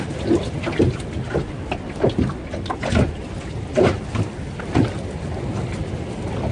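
Small waves slapping against the hull of a small boat, a sharp slap roughly once a second over a low rush of wind.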